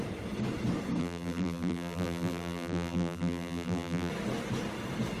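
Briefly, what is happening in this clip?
Seoul Metro Line 1 electric train with a Mitsubishi GTO VVVF inverter pulling away.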